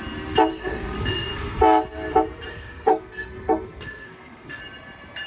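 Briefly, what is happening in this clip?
Amtrak Siemens ACS-64 electric locomotive and train approaching over a steady rumble.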